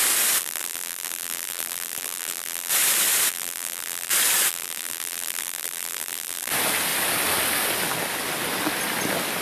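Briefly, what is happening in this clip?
Small waterfall spilling over a stone weir into a pool.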